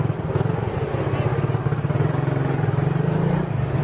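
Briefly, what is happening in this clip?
A small motorcycle engine running steadily close by, with a low, even throb.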